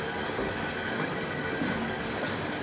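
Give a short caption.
A train's cars rolling past on the rails: a steady, loud rumble and rattle of wheels on track, with a faint thin ringing tone riding over it.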